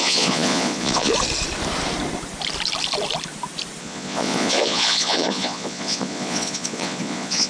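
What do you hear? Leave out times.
A small hooked pike thrashing and splashing at the water's surface on a spinning line, in several separate bouts of splashing.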